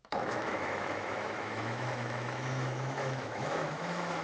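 Countertop jug blender switching on abruptly and running at full speed, grinding cooked white beans with a little water into a smooth purée. Its motor note steps up in pitch about three and a half seconds in.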